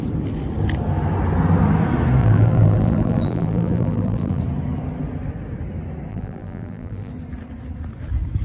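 A car driving past, its engine hum and tyre noise building over the first few seconds, then fading slowly away.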